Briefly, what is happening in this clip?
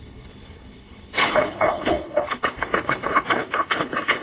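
Mustard seeds spluttering in hot coconut oil in a clay pot, stirred with a wooden spoon.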